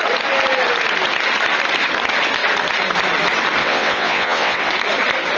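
Audience applauding: steady clapping from many people.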